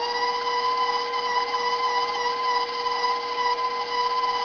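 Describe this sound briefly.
Electric mixer beating a cream cheese filling.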